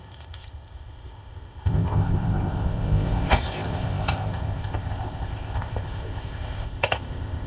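A car's engine running at a low, steady idle, starting about one and a half seconds in, with the tyre on crushed ceramic teacup shards and water beads; one sharp crack about three and a half seconds in, and a sharp knock near the end.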